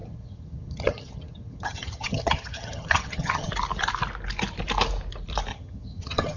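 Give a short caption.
Pit bulls chewing and biting hand-fed raw yellowfin tuna.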